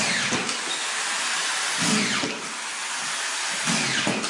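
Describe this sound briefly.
Corded power screw gun running continuously while screws are driven one after another through new plywood into the subfloor.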